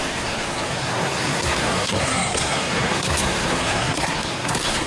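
Steady rain patter with scattered drips and taps at irregular moments.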